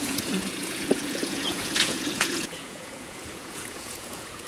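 Mountain brook water running in a steady rush, with a few sharp snaps and clicks of footsteps through wet brush and deadfall; the rush drops lower a little past halfway.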